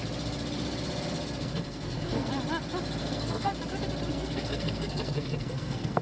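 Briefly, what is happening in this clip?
Campervan engine running at low speed while driving, heard from inside the cab as a steady low hum.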